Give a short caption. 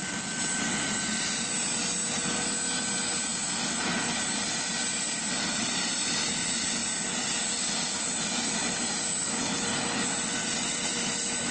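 Dauphin-type medical helicopter with a shrouded (Fenestron) tail rotor running on the ground, main rotor turning.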